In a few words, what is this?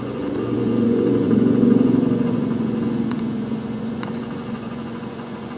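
hum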